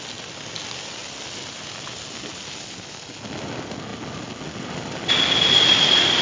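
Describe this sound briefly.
Zippo stormproof match burning with a faint steady hiss.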